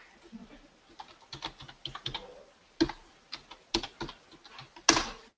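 Typing on a computer keyboard: a run of separate key clicks starting about a second in, with one louder keystroke near the end.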